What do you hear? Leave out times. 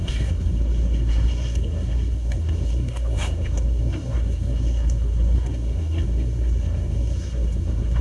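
A person chewing and biting into a breaded fried chicken sandwich, with scattered wet clicks and small crunches, over a steady low rumble inside a car.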